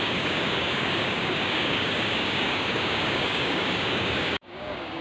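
Steady rushing roar of a nearby waterfall, which drops abruptly to a much quieter rush near the end.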